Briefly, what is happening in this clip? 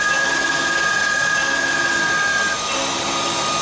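CNC mill-turn machine milling a brass workpiece: a steady machining whine and hiss with a constant high tone.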